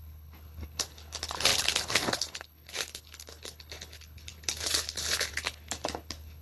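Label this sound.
plastic packaging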